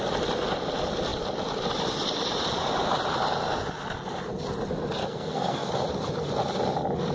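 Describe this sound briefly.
Longboard urethane wheels rolling fast on rough asphalt, a steady rumbling hiss, with wind buffeting the microphone.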